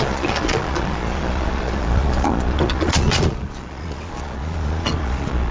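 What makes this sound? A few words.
car door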